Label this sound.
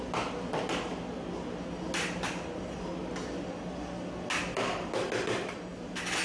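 spoon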